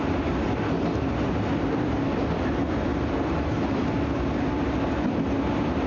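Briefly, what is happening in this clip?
Electric train running between stations, heard from inside the front car: a steady rumble of wheels and running gear with a steady low hum.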